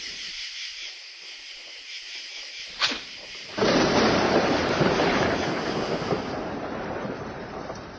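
Thunder: a steady high hiss, then a sharp crack about two and a half seconds in, followed by a long loud rumble that slowly fades away.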